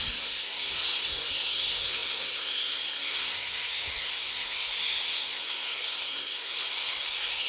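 Electric sheep-shearing clippers running steadily as the cutter works through thick fleece: a constant hissing buzz over a faint motor hum, dying away right at the end.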